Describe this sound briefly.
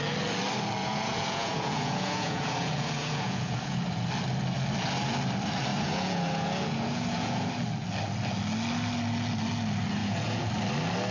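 Several demolition-derby cars' engines revving up and down at once, loud and continuous.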